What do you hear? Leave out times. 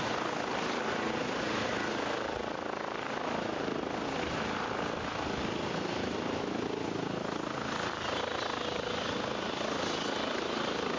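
Airbus H135 helicopter running close by: its twin turbines and rotor make a steady, loud noise with a thin high turbine whine on top.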